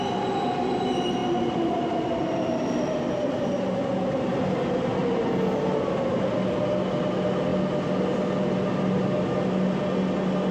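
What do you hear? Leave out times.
A metro train pulls into an underground station and brakes to a stop, with rail and wheel noise. Its motors whine in several tones that slide down in pitch as it slows.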